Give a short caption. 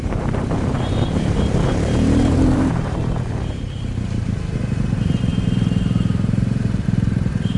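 Motorcycle engine running under way, its pitch rising and falling several times as it accelerates and eases off.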